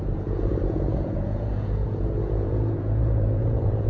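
Steady low engine drone, with a hum of higher tones over it and no breaks.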